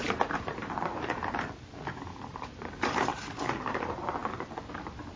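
A plastic ball rolling around a Turbo Track cat toy's plastic circuit track, rattling and clattering. The rattle starts suddenly, fades, and picks up again about two and a half seconds in.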